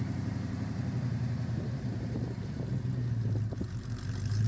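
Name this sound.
car engine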